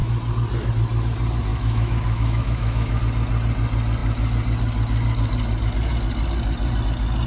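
1969 Chevrolet Camaro's 350 small-block V8 idling steadily through its exhaust.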